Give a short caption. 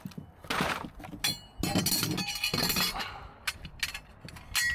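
Light metallic clinking and clattering, with many separate knocks, as a box of small metal perfume-bottle tops is moved and slotted metal rails are handled and knocked together.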